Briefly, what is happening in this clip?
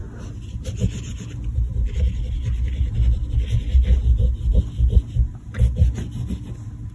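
Black oil pastel stick scratching and rubbing across paper in irregular drawing and shading strokes, with a few stronger spells of scrubbing.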